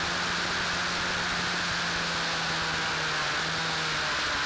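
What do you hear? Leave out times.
Formula 2000 race car's engine heard from the cockpit at speed.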